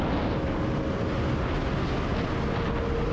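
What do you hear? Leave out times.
Supercharged Yamaha GP1800R SVHO jet ski's four-stroke four-cylinder engine accelerating hard from low revs.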